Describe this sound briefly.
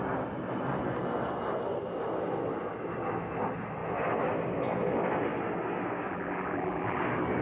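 Twin-engine jet airliner passing overhead.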